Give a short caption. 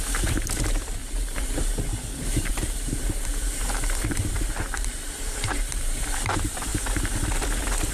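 Mountain bike descending a rough forest trail, heard through a handlebar-mounted action camera: wind buffeting the microphone as a steady rumble, with a dense rattle of small knocks from the bike bouncing over roots, rocks and wooden slats.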